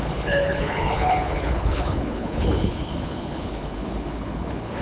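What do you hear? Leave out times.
Interior of a Tokyo Metro 9000 series subway car getting under way.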